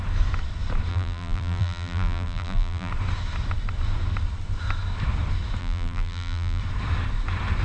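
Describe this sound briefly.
Heavy wind buffeting on the microphone of a mountain bike descending fast on a dirt fire road. Under it, the knobby tyres hum on the dirt and the bike rattles with many small clicks over the ruts.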